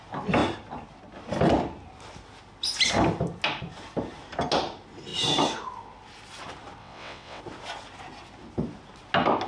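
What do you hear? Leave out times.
Metal tools and rear suspension parts of a Mazda RX-7 FD3S clinking and knocking while the suspension is taken apart to pull the drive shafts: irregular sharp knocks and clinks, a few with a brief metallic ring.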